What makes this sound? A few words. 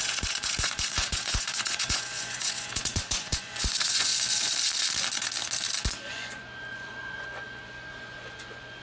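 welder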